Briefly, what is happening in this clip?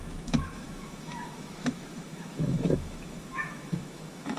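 Scattered light clicks and taps of metal engine parts and tools being handled at an outboard powerhead block during piston installation.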